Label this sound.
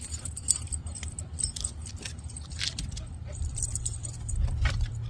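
dog tags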